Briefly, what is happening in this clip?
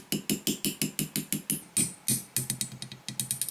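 Small screwdriver tip scraping and picking at rust on the steel frame of a seized Tokarev pistol.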